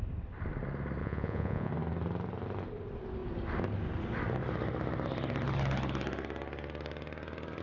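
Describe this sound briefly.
Very loud Scania 4-series truck diesel engine revving hard as the tractor unit accelerates away.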